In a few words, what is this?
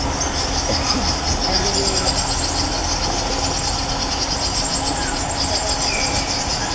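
insects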